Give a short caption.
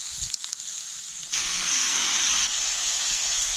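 Sliced onions frying in oil in a cast iron pan, sizzling steadily with light scrapes as they are stirred with a knife.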